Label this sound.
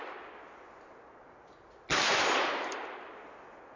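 revolver gunshots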